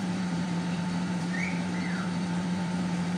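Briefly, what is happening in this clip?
Steady low hum of a running motor, even and unchanging throughout.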